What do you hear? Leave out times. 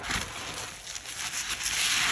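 Foam-soaked kitchen sponge being squeezed by a gloved hand in thick soapy suds: wet squishing and crackling of bubbling foam in a few squeezes.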